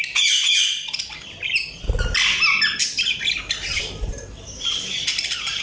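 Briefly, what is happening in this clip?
Budgerigars chirping and warbling in quick, overlapping chatter, with short pauses, plus a few brief low thumps.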